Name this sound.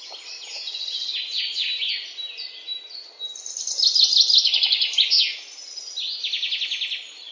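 bird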